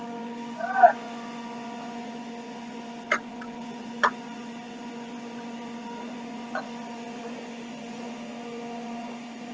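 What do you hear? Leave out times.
Electric juicer motor humming steadily.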